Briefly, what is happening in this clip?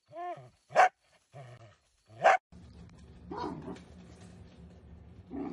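A dachshund barking.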